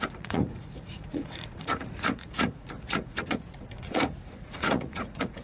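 About a dozen irregular clicks and knocks from a 2010 Honda Civic's door lock mechanism being worked by hand inside the stripped door, as the lock is turned and its latch linkage moves. The lock is working as it should.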